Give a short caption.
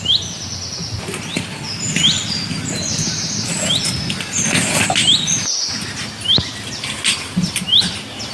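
Small birds chirping over and over in short, sharp notes.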